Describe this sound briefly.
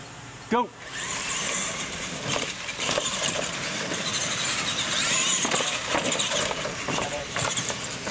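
Two radio-controlled monster trucks racing on dirt, their electric motors and gearboxes whining high and tires churning the dirt.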